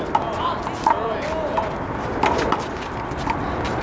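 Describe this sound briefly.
Big blue rubber handball in play: many irregular sharp slaps as the ball is struck by hand, hits the painted wall and bounces on the asphalt court.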